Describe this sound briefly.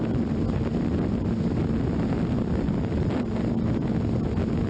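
Electric motors and propellers of a hovering FPV multirotor, heard through its onboard camera: a loud, steady propeller hum over rushing air noise.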